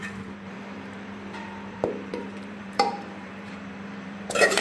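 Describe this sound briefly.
A steel spoon clinking and knocking against a metal pressure cooker pot as masala is spooned onto layered rice.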